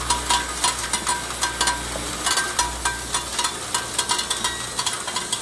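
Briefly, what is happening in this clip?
Screw and foam washer assembly machine running: a dense, rapid clicking and rattling of small parts over a steady hum.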